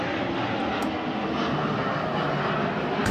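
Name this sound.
car trunk lid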